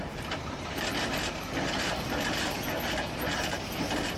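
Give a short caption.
Semi-trailer landing gear being cranked up by hand: a steady run of clicks and rattles from the crank and its gearing, with two low thumps along the way.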